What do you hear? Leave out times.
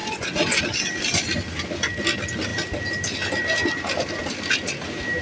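Supermarket background noise.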